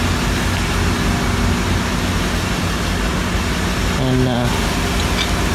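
Steady low mechanical hum, even in level, like a fan or ventilation running.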